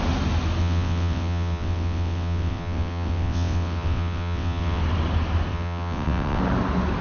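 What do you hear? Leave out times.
Road traffic dominated by a steady low engine drone.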